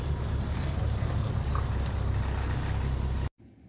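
Truck diesel engine running with a steady deep rumble, heard from inside the cab as the truck drives slowly onto a weighbridge. The engine sound cuts off abruptly near the end.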